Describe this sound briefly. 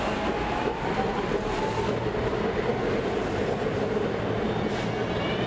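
Adtranz M-4 electric subway-elevated trains moving past the platform, their wheels running on the rails. Whining traction tones glide upward as a train gathers speed.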